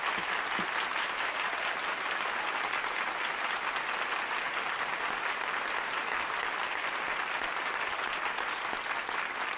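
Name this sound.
audience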